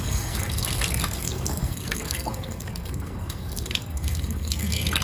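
Water pouring steadily from bamboo spouts into the stone basin of a Shinto shrine's purification fountain, splashing and dripping.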